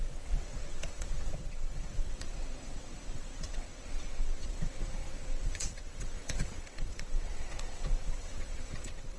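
Irregular light clicks and taps, one sharper click about five and a half seconds in, over a low rumble: handling noise from a camera being moved and adjusted on a kitchen counter.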